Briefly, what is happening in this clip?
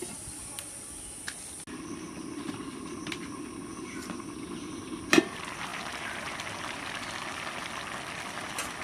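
Pumpkin, amaranth and shrimp curry sizzling in a kadai.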